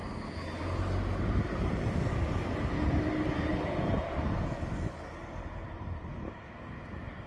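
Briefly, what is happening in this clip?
Alstom NGT DX DD low-floor tram passing close by and moving off, its wheels rumbling on the rails.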